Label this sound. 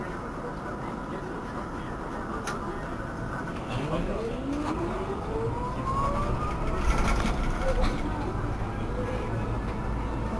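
trolleybus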